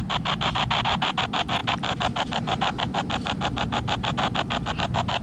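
Spirit box app sweeping through radio stations: a steady train of chopped bursts of static, about seven a second.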